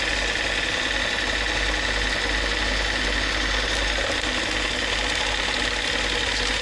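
Narrow-gauge home-movie film projector running: a steady mechanical whirr over a constant low hum.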